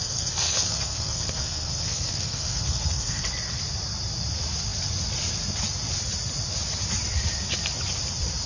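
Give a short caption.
Steady, high-pitched drone of insects calling in the forest, unbroken throughout, with a low rumble underneath.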